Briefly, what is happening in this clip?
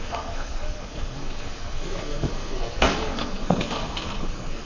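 Indistinct voices of people talking at a distance, with a few sharp knocks scattered through.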